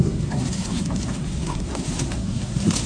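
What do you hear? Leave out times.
Guinea pigs pattering and rustling about in loose hay, with scattered light clicks and ticks.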